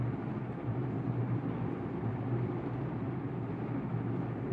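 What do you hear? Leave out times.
Steady rumbling background noise with a low hum, unchanging throughout and with no distinct events.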